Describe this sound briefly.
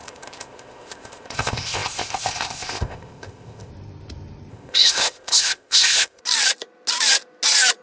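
Kitchen knife chopping onion on a wooden cutting board, a run of quick sharp taps.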